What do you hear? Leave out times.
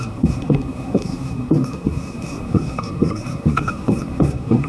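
Dry-erase marker writing a word on a whiteboard.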